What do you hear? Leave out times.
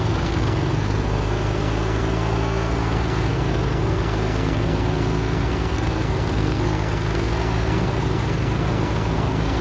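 Green Climber LV600 tracked slope mower's Kohler engine running steadily under load as its forestry mulching head works into a tree stump and brush.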